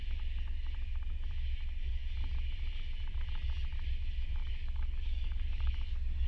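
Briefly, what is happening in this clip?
A 30 hp outboard motor runs steadily at trolling speed, pushing a small aluminium boat, with a steady low hum and a hissing wash. Over it comes a fast, fine clicking.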